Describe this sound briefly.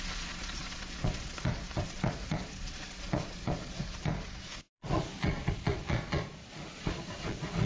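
Speckled trout fillets sizzling in hot oil in a metal skillet.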